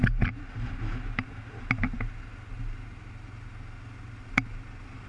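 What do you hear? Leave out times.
Sport motorcycle running at a steady road speed, a steady engine drone under rushing wind noise.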